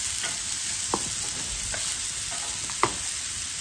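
Waffle batter sizzling softly on the hot waffle plates of a contact grill, with four faint taps and scrapes of a spoon as more batter is ladled from a plastic jug.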